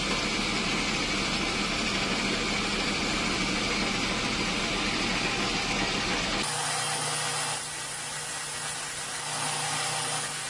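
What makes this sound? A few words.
belt grinder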